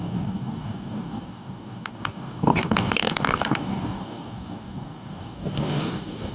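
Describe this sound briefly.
Handling noise from the recording phone: scattered sharp clicks and taps over a faint low hum.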